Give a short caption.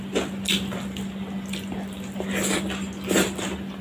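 A person eating rice by hand: close chewing and wet mouth clicks, with fingers working the rice on a steel plate. A steady low hum runs underneath.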